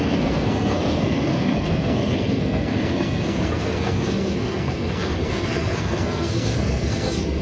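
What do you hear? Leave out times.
CSX freight train's cars rolling past close by: a loud, steady rumble of steel wheels on rail that keeps up without a break.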